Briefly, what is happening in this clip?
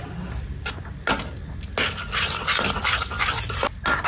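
A steel spatula scraping and knocking against a stainless steel kadhai as it stirs crumbled paneer with sugar, in quick irregular strokes.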